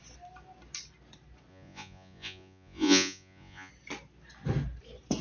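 Irregular plastic clicks and soft knocks from a corrugated plastic pop tube toy being handled, its ends fitted into a small plastic connector, with one duller knock about three-quarters of the way through.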